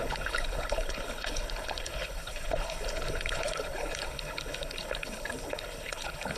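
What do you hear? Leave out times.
Muffled underwater wash of moving water, heard through a GoPro's waterproof housing while snorkeling over a reef, with several sharp clicks scattered through it.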